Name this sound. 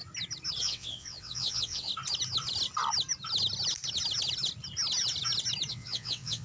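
chick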